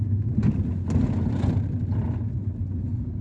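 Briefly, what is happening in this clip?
Ford Transit minibus on the move, heard from inside the passenger cabin: a steady low engine and road rumble.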